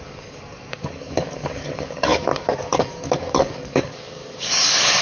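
A metal spatula stirring and scraping grated carrot, onion and cashews in the hot oil of a hammered aluminium kadai, a run of sharp clicks against the pan. About four seconds in, a loud steady hiss starts: water poured into the hot pan, sizzling on the oil.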